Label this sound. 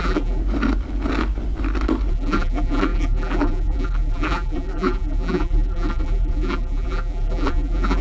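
chewing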